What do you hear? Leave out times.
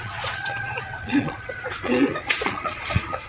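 Chickens clucking.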